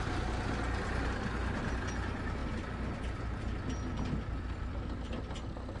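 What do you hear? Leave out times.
Heavy diesel engine running with a deep, steady hum.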